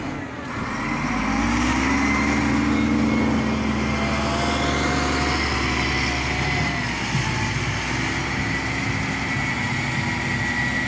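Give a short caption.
Wheel loader's diesel engine working in avalanche snow.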